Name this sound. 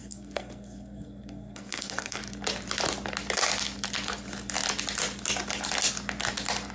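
card pack wrapper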